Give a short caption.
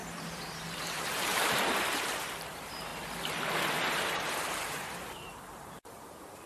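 Small birds chirping and twittering.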